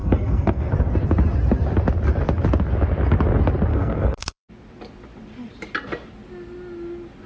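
Fireworks display: dense crackling with many sharp pops over a continuous low rumble of explosions. It cuts off abruptly about four and a half seconds in, leaving a much quieter room sound with a few faint clicks.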